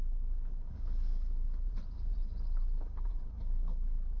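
Mazda RX-8's twin-rotor Renesis engine idling with a steady low hum, heard inside the cabin. A few light plastic clicks come a little past the middle as a plug-in unit is fitted to the OBD2 port under the dash.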